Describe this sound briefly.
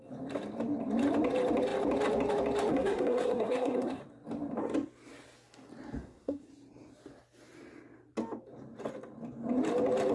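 Electric sewing machine stitching a seam in bursts.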